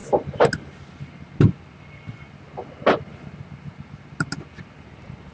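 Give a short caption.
A dozen or so scattered light clicks and taps, irregularly spaced.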